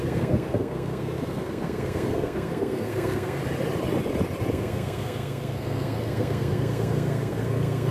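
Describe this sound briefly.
Steady hum of a car's engine with tyre and road noise while driving slowly along a wet street.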